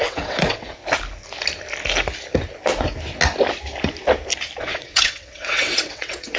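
Close-up eating sounds of people biting and chewing food eaten by hand: irregular sharp bite clicks, the loudest about half a second in, with moist chewing noises between them.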